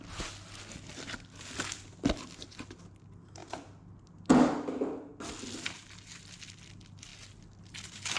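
Bubble wrap and a cardboard mailer being handled, with irregular crinkling, scraping and crackling. There is a single louder thump about halfway through.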